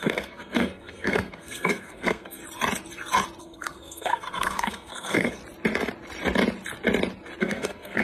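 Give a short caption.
Hard clear ice cubes being bitten and crunched between the teeth: a rapid, continuous run of sharp cracks and crunches.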